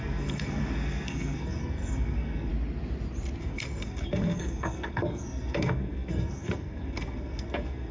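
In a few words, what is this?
handbrake lever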